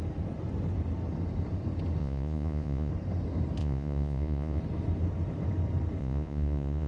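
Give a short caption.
Airbus A320-200 jet engines spooling up to takeoff power, heard from inside the cabin over the wing.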